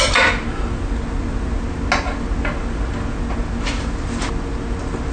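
Knife and fork clicking and tapping against a plastic cutting board while carving grilled chicken: two sharp clicks just after the start, then a few lighter taps.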